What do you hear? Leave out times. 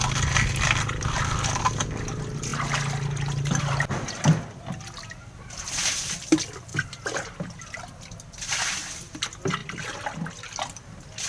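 Water sloshing and splashing as hands stir and scrub through a shallow pool of foamy water with chopped plant stems floating in it, with irregular small splashes and drips.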